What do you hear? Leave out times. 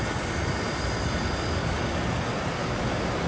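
Trane heat pump outdoor units running in cool mode, a 1998 XE1200 and a 2002 XR11 3.5-ton: steady compressor hum and condenser fan noise.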